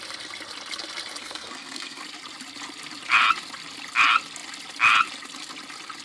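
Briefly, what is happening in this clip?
Frogs calling with short, loud chirps, often two in quick succession, over the steady trickle and splash of a small pond fountain.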